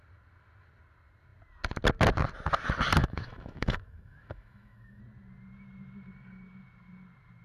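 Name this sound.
wind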